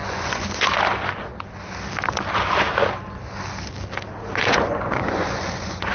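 Handfuls of dry, gritty crumbled red clay dust being scooped up and poured back into a plastic basin: a crunchy hiss of falling powder and grit, with sharp little clicks from the larger crumbs. It comes in about five separate pours.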